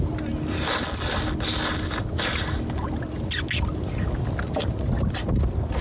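Wind and sea water around a small rowboat at sea, with a hissing gust about half a second in and a few sharp knocks in the second half.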